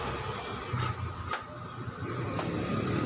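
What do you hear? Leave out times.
Steady din of street traffic, broken by a few sharp slaps of a barber's hands striking a customer's head during a head massage.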